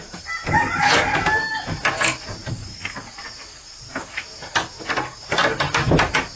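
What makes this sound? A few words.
rooster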